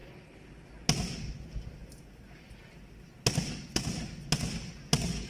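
Aerial firework shells bursting: a single bang about a second in, then four more in quick succession near the end, each trailing off briefly.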